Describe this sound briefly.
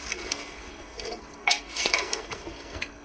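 Mutton frying in a pot with onions and spices being stirred, the spoon scraping and clinking irregularly against the pot over a light sizzle.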